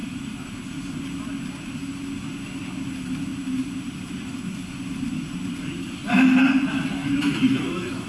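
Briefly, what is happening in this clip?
A vehicle engine idling steadily as a low, even hum.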